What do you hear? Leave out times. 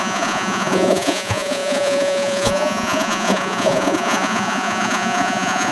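SHARP EC-KP7F-A vacuum cleaner running at full suction, its motor tone rising and falling in pitch several times as a skirt is sucked onto the nozzle and pulled off it. A few short knocks and fabric rustles come through over the motor.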